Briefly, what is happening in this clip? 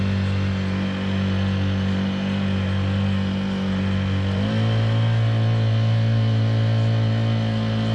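Honda GX35 single-cylinder four-stroke engine on a kayak outboard leg running steadily under way, its note wavering slowly and evenly.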